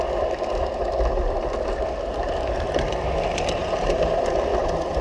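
G scale model train running steadily on outdoor track, its small electric motor and gears running with the wheels rolling on the rails, heard close up from a camera riding on the train. A few light clicks come through, about three seconds in and again near four and a half.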